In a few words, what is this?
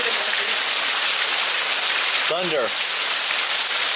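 rain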